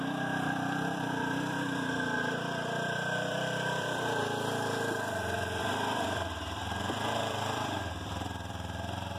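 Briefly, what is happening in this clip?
Polaris General 1000 side-by-side's engine revving up and dropping back again and again as it crawls over rock ledges, with a steady high whine underneath.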